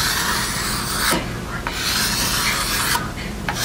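Scratchy rubbing strokes across a hard surface, each about a second and a half long with short pauses between, and a light click about a second in.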